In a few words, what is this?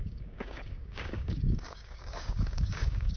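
footsteps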